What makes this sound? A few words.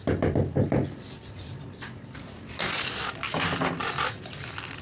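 hammer tapping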